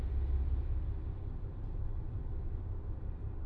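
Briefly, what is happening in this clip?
Cabin running noise of a JR Shikoku 1500 series diesel railcar (Komatsu diesel engine) decelerating toward a station: a steady low rumble of engine and wheels on rail.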